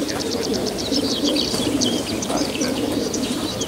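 A mass of racing pigeons crated in a transport truck, cooing together in a steady low murmur, while small songbirds chirp and twitter in quick high notes over it.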